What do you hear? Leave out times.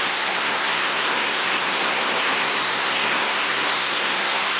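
Steady, even rushing hiss with no pitch or rhythm, like heavy rain or running water, holding the same level throughout.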